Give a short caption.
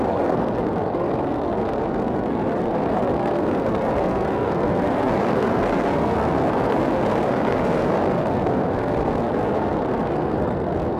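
In-flight noise picked up by the camera on a SkyCruise 2400 RC model plane: a loud, steady rush with no distinct tone.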